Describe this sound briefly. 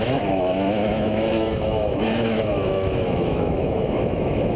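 KTM 300 two-stroke enduro motorcycle engine revving up and down over and over as the bike is ridden along a dirt trail.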